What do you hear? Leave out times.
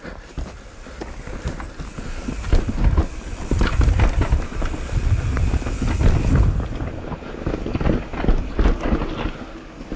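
Mountain e-bike ridden fast over rough trail: tyres rumbling and crunching over dirt and roots, the bike rattling and jolting over bumps, with wind buffeting the microphone.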